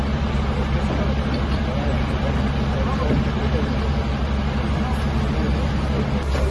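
A vehicle engine idling steadily with a low hum; its note shifts slightly near the end.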